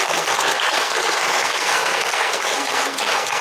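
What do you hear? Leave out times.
Studio audience applauding steadily.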